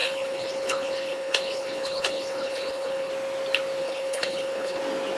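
Metal chopsticks clicking against a plate, about half a dozen sharp clicks a second or so apart, over faint bird chirps and a steady faint hum.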